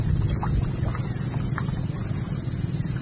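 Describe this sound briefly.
Wind rumbling on the microphone over a steady high hiss, with small splashes of water against a small wooden outrigger boat as it is walked through shallow water.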